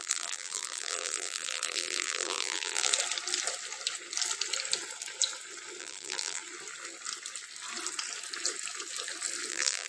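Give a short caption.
Breadcrumb-coated potato cutlets deep-frying in hot oil: a steady sizzle dotted with small crackling pops.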